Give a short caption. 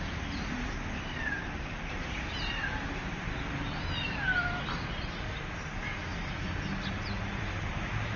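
Kitten meowing over and over: many short, high-pitched calls that slide down in pitch.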